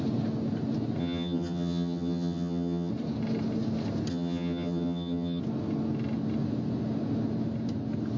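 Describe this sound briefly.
Forestry harvester's engine and hydraulics running steadily under load, heard inside the operator's cab, with scattered clicks and knocks from the working harvester head.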